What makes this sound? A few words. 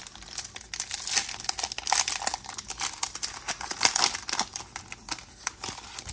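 card pack wrapper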